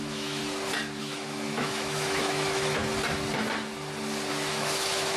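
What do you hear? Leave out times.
Numatic Henry Wash spray-extraction vacuum running steadily with a constant motor whine while its floor tool is pushed across a wet concrete floor. Frequent knocks and clatters come from the tool striking the floor and the steel base frame.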